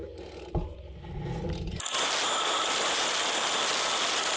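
Road bike rolling slowly with faint mechanical ticking. About two seconds in, this cuts suddenly to steady wind and road rush on the microphone as the bike rides faster.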